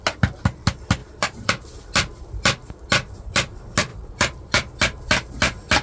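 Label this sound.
rooster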